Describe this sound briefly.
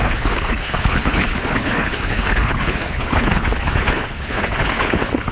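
Downhill mountain bike descending a wet dirt trail at speed: a continuous loud rumble of wind buffeting the action camera's microphone, with frequent knocks and rattles as the tyres and bike run over rocks, roots and mud.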